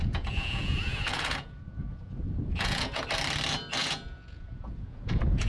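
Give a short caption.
Cordless impact wrench hammering bolts tight into a tractor's front bumper bracket, running in bursts.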